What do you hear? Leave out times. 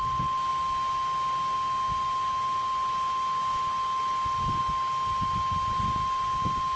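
NOAA Weather Radio sending an Emergency Alert System alert.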